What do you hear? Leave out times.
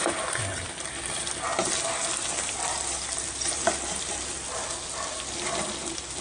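Pork and onions in cream sauce sizzling in a pan while a spatula stirs and scrapes through them, with a few sharp taps of the spatula against the pan.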